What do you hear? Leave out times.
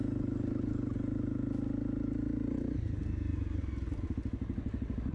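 Honda CRF250 motorcycle's single-cylinder engine running at steady revs.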